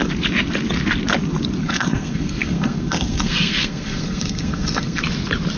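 A person biting into and chewing a piece of stone-roasted chicken: many small, sharp crunches and clicks, fairly quiet.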